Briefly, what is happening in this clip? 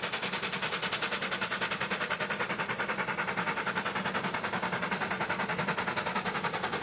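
Steam locomotive working hard with a passenger train, its rapid exhaust beats and running noise growing steadily louder as it approaches.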